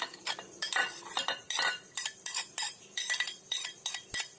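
A metal spoon clinking and tapping against ceramic dishes while soaked sago pearls are scooped from a plate into a bowl of mashed potato: quick, irregular clinks, several a second, with one duller knock near the end.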